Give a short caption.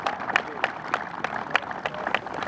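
Light, scattered applause from a small crowd.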